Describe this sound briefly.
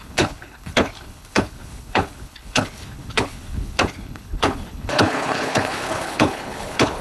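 Steel meat cleaver chopping caribou meat (shoulders and ribs) on a wooden board.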